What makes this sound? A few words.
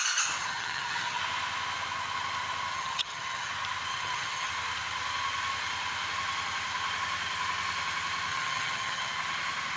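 motorcycle engine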